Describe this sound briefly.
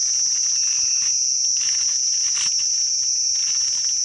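A dense chorus of night insects, crickets among them, making a steady high-pitched drone. Faint crinkles and ticks of a plastic food pouch being handled come through here and there.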